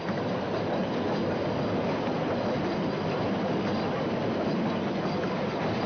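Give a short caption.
Narrow-gauge steam train running along the track, heard from an open carriage: the steady running noise of the carriages' wheels on the rails.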